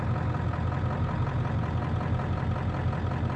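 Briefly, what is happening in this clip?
Ford OBS pickup's 7.3-litre V8 diesel starting suddenly and settling into a steady idle. Heard first from inside the cab.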